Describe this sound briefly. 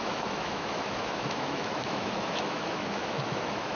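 Steady rushing of a shallow mountain stream running over stones.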